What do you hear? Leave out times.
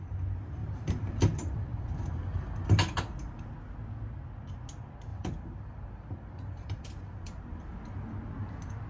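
Small steel parts of a jeweler's hand vise clicking and clinking as they are handled and fitted together during re-assembly.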